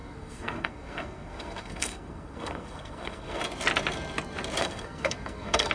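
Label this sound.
mechanical clatter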